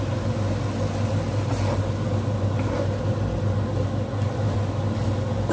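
Wooden spatula stirring shredded papaya in a wok, with a few light knocks against the pan, over a steady low mechanical hum from a kitchen appliance.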